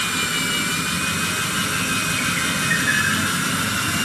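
Cordless drill driving a screw through an L foot into an asphalt shingle roof, its motor running with a steady whine.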